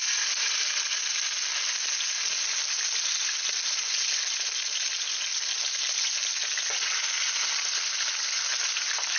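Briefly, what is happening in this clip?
Wild turkey legs sizzling loudly in hot coconut oil in a skillet as they are laid in to brown.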